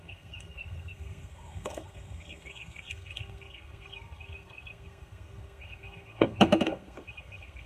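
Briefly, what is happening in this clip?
Birds chirping and trilling steadily in the background.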